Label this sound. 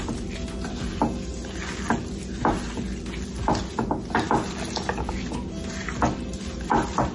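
spoon and bowl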